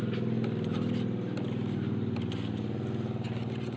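An engine running steadily, a loud low drone with a fine rapid pulse, with faint clinks of a wire whisk against a steel bowl over it.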